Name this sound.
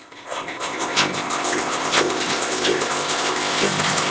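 sewing machine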